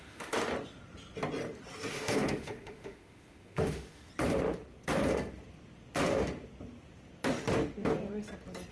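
A small hatchet chopping through a whole fish onto a wooden cutting board: about ten sharp thunks at uneven intervals.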